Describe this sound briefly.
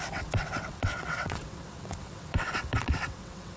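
Stylus writing on a tablet's glass screen: a run of irregular sharp taps in small clusters, with faint scratching of the strokes between them.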